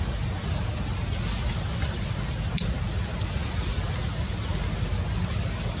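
Insects droning steadily at a high pitch over a low rumble, with a single sharp click about two and a half seconds in.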